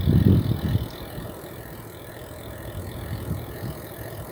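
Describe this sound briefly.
Bicycle freewheel hub ticking steadily as the bike coasts without pedalling.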